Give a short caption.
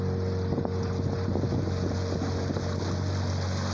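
Small boat's outboard motor running at a steady cruising speed, with water rushing and splashing along the aluminium hull and wind on the microphone.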